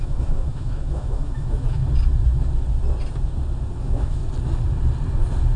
Turkey, Frontier to Greece - Train from Istanbul to Thessaloniki passing the Evros river bridge